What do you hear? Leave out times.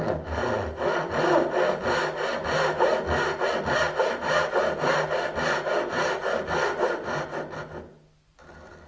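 Hand saw cutting across a wooden tenon shoulder.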